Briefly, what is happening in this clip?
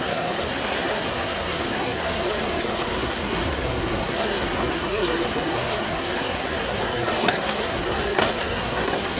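Engine of the farm machine spreading chicken manure, running loud and steady.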